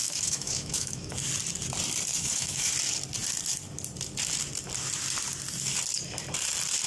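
Plastic protective film on a diamond painting canvas crinkling as the canvas is handled and unfolded, in irregular crackles and rustles.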